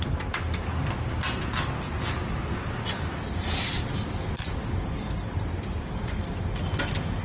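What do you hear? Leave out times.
Plastic and sheet-metal parts of a laser printer being handled while it is taken apart: scattered clicks and taps.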